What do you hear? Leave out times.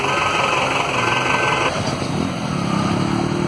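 Road traffic on a waterlogged street: a steady hiss of vehicles and tyres on the wet road.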